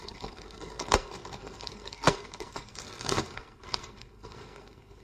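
Plastic model-kit sprues and their plastic bag being handled: a low rustling with three sharp clicks about a second apart near the middle, dying down toward the end.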